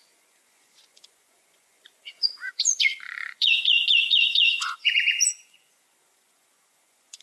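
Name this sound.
bird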